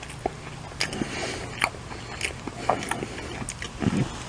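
A person chewing a mouthful of a fried chicken-and-cheese flauta, with scattered faint crunches and clicks.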